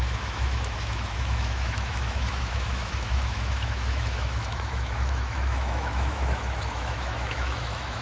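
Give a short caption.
Spring water running and trickling across the drained lake bed, over a steady low rumble.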